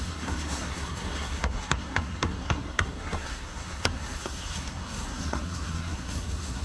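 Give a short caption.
A heavy steel cleaver chops roast meat on a thick round wooden chopping block in quick, even strokes.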